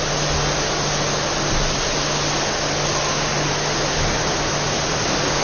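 Self-service dog wash machine running: a steady rushing noise with a faint low hum under it, like water spray or a blower.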